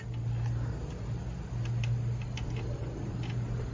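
Light scattered clicks from a bolt and fitting being worked by hand on an aluminium ladder mounted to a bus, over a steady low engine-like hum.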